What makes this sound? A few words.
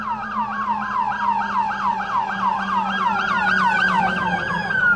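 police siren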